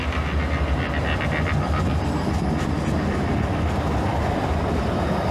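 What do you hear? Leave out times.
Bombardier Flexity Outlook low-floor electric tram passing close by on street track: a steady low rumble of steel wheels on rail.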